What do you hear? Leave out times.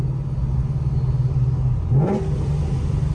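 Supercharged Ford Mustang V8 heard from inside the cabin, running steadily at cruise.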